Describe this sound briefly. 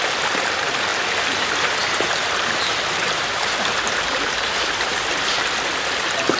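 Running water of a garden stream: a steady, even rush.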